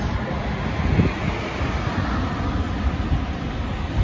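Steady open-air background noise with a low rumble and no distinct events.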